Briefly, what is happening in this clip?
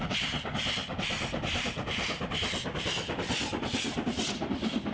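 Steam locomotive working a freight train past close by.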